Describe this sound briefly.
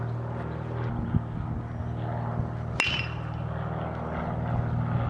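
Metal baseball bat striking pitched balls: a sharp ping with a short ring.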